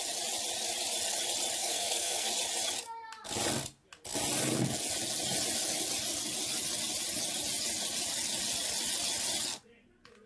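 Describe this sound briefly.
Small electric motor and plastic gears of a remote-control toy whirring steadily as it drives.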